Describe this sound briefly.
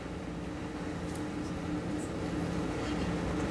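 Steady room hum with a few low held tones, like air conditioning or a fan running.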